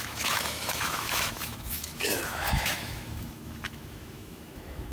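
Footsteps of a person walking on snow-dusted lake ice, the steps coming thickly at first and thinning out in the second half.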